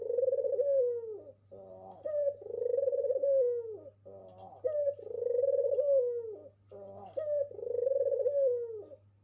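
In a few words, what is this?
dove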